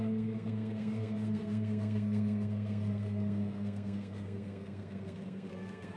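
Engine of a moving road vehicle running steadily, heard from inside it as it drives along, with an even hum of road noise. The drone eases a little in pitch and loudness about two-thirds of the way through.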